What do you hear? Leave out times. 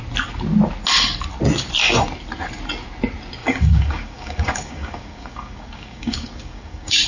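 Soft, close-up chewing of cheesy penne pasta, with irregular small mouth clicks and a few sharper clicks.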